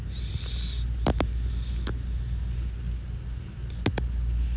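A cooking utensil knocking against a frying pan a few times as minced pork and carrot are stirred, two quick knocks about a second in and one more near the end, over a steady low hum.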